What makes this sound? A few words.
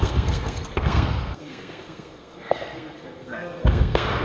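barbell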